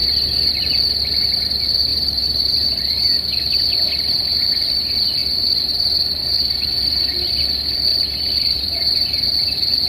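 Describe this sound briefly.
Crickets singing in one steady, unbroken high trill.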